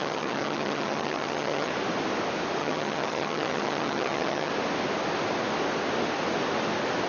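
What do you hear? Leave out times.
Steady rushing wind noise over the onboard camera microphone of a fast-flying FPV drone, with no clear motor tone.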